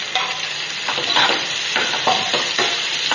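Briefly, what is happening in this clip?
Onions and half-boiled potato cubes frying in oil in a nonstick pan, sizzling steadily while a slotted spatula stirs them with frequent short scrapes and knocks on the pan.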